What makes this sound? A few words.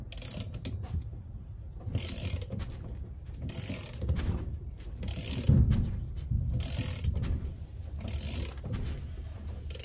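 ratchet wrench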